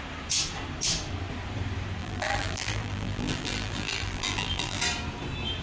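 Two sharp clicks as a gas stove burner is lit, then a run of metallic clinks and taps of a steel ladle and lid against stainless-steel pots, over a low steady hum.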